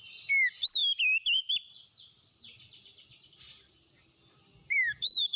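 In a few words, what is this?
magpie-robin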